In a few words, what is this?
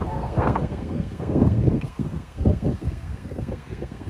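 wind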